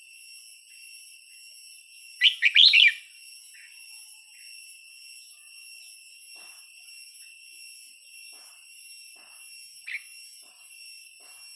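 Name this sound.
bulbul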